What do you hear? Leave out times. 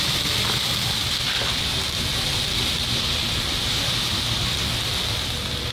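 Steady sizzling with a few light crackles from a charcoal grill, where sliced onions are frying in olive oil in a cast-iron pan and raw bacon strips are being laid on the cast-iron grate.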